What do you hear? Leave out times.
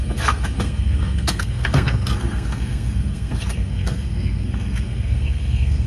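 Someone moving about on a concrete porch: light footsteps and scuffs, and a wooden rocking chair being pulled aside.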